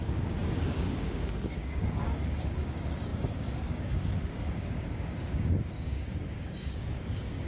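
Wind buffeting the microphone over the steady outdoor hum of a city square: distant traffic and faint voices of passers-by.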